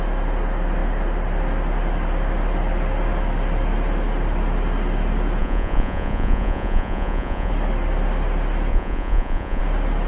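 Atlas Copco MT5020 underground mining truck's diesel engine idling: a steady drone with a deep rumble and an even hum.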